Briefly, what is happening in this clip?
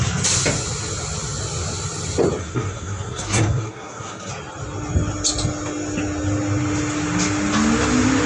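Inside a New Shuttle 1050-series rubber-tyred people-mover car standing at a station.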